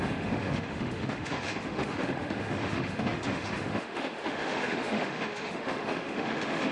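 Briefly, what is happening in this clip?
Passenger coaches of a diesel-hauled train rolling past, their wheels clattering steadily over rail joints and points.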